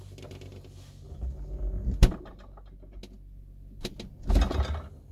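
Handling knocks, clicks and rustles as a camera is set in place on a fridge shelf, with one sharp knock about two seconds in, over a steady low hum. Near the end a short sound falls in pitch.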